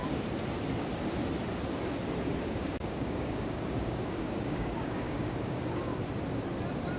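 Steady rushing of running water, like a mountain stream or small waterfall, an even hiss and roar without breaks.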